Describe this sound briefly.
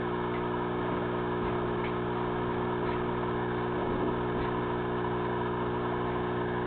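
A steady, unchanging hum made of several fixed low tones, with a few faint ticks.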